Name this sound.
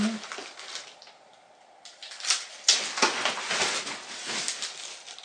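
humming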